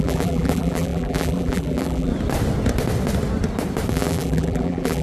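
Fireworks barrage: aerial shells bursting in rapid, irregular bangs and crackles, several sharp reports a second, some louder than others.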